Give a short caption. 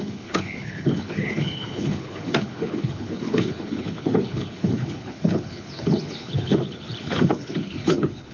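Lakeside ambience.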